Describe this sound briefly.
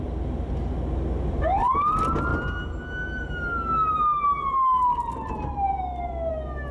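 Police siren on a Jeep wailing: each cycle climbs quickly.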